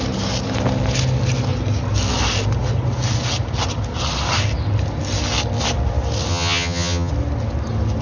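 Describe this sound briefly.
Sock-covered feet stepping and scuffing on rough stone and dry leaves: irregular crunching and rustling of dead leaves and twigs, with scrapes of fabric on rock, over a steady low hum.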